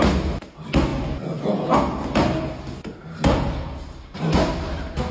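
Boxing gloves punching a trainer's strike pads: a series of heavy, booming smacks about a second apart.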